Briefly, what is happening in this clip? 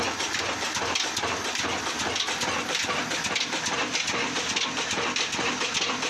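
Old Ruston Hornsby single-cylinder horizontal diesel engine running steadily, its heavy flywheel turning, a loud continuous clatter of rapid knocks.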